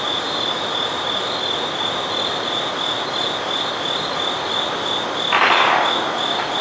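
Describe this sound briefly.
Crickets chirping in a steady, high, evenly pulsing chorus.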